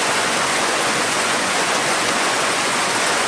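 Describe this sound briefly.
Brook water running over riffles and rocks: a steady, even rush.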